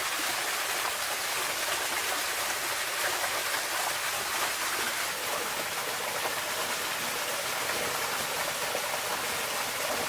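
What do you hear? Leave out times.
Small waterfall and stream rushing steadily.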